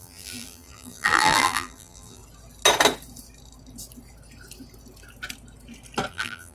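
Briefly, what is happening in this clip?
Wooden spatula digging into and scooping cheesy lasagna in a stainless steel skillet: soft wet squelches and light scrapes.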